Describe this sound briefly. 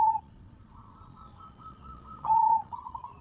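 Zebra dove (perkutut) cooing.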